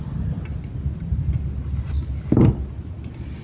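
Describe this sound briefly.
Small parts and tools being handled: a cluster of light clicks and knocks.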